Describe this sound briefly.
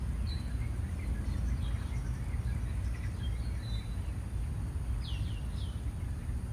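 Small songbirds chirping.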